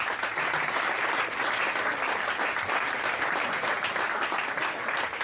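An audience applauding: many hands clapping at once in a steady stretch of applause, starting suddenly after a brief silence.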